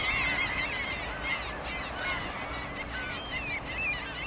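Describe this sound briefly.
A large flock of birds calling continuously, many short rising-and-falling calls overlapping one another.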